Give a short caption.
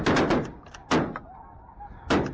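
Volley of shotgun fire from several hunters at once.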